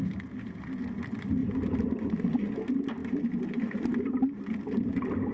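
Boat engine running steadily at idle, a low even hum.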